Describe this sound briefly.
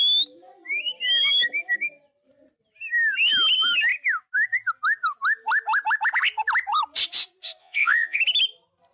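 White-rumped shama (murai batu) singing loudly and continuously: phrases of clear whistles that rise and fall, fast trills, and the same rising note repeated several times in a row.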